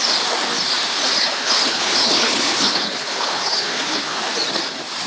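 Water washing against the shore, a steady rush of small waves with some wind.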